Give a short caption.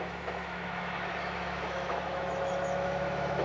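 Diesel railcar heard from a distance: a steady engine drone with a faint tone that slowly rises in pitch, under an even hiss.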